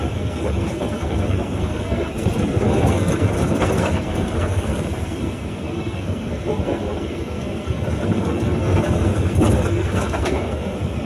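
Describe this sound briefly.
Cabin noise of a moving bus heard from inside near the front: a steady rumble of engine and road noise, with scattered clicks and rattles.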